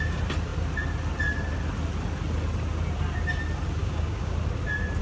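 Off-road 4x4's engine running under load with a steady low rumble as it crawls out of a deep mud rut. Short, high chirps come and go over it several times.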